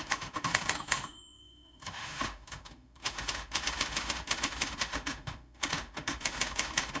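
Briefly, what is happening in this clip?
1960 Royal Futura 800 manual typewriter: scattered clicks as paper is fed in and rolled up on the platen.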